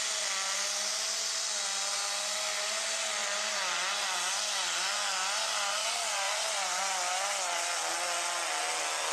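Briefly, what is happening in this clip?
Light super stock pulling tractor's engine running flat out under load as it drags the weight-transfer sled.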